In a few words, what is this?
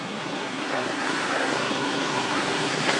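background noise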